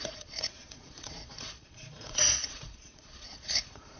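Metal lid of a water-putty tin being handled: light scrapes and small ticks of thin metal, with one sharp click a little past halfway and a smaller one near the end.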